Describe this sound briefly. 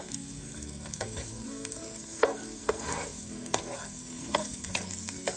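Diced onion frying in oil in a nonstick pan: a steady sizzle.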